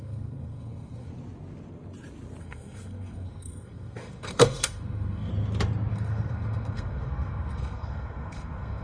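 A glass-panelled exit door's push bar clacking sharply as the door is shoved open about halfway through, with a second, lighter knock about a second later. After that the steady low rumble of the open air grows louder.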